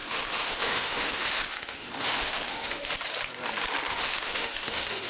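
Crumpled newspaper packing rustling and crackling as hands rummage through it inside a polystyrene-lined shipping box, in waves with short pauses.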